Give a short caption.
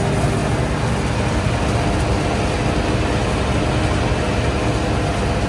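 Combine harvester running with its threshing drive engaged, a steady engine hum heard from inside the cab.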